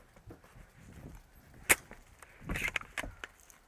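One sharp crack about two seconds in, then a second or so of rustling and knocks as the player moves on the wooden deck and brings a scoped airsoft rifle up to aim.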